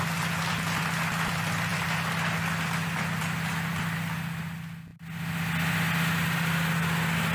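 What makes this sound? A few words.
diesel generator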